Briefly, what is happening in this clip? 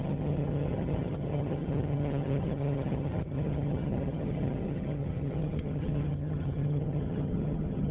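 BMW E39 M5's 4.9-litre S62 V8 engine, heard from inside the cabin while lapping a race track.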